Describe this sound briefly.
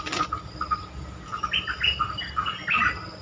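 Red-whiskered bulbuls calling.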